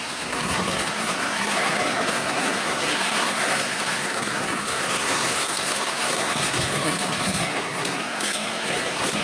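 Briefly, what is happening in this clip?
Prewar Lionel tinplate electric toy train running steadily on three-rail track.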